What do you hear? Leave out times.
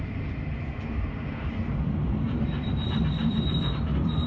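Kanto Railway KiHa 2000 diesel railcar running slowly into a terminal platform.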